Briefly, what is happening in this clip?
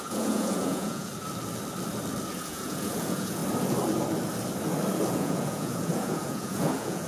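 Water from a hose spraying onto a soapy car body and splashing off it, a steady hiss of rinse water.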